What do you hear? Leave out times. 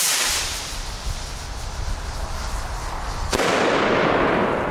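Pyroland Populum bomb rockets launching with a rushing hiss.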